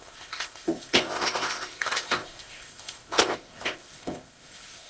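Timber sub-frame pieces and a hinged pop-up wheel block knocking and clunking as they are shifted and set in place, in about half a dozen irregular knocks.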